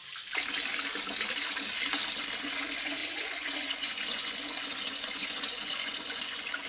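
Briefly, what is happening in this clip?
Water running from a tap into a bathtub, filling it for a hot bath.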